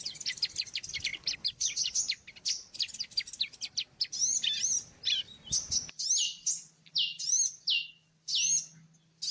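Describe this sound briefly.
Bird-lure recording of prinia and sunbird calls.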